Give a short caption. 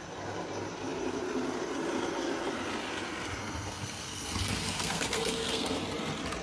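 Model train running on the layout's track.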